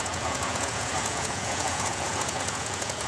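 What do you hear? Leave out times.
Large-scale model freight train running across a model truss bridge, its wheels clicking rhythmically over the track.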